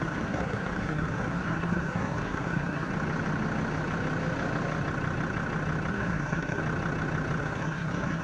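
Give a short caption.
Land Rover Defender's Td5 five-cylinder turbodiesel idling steadily.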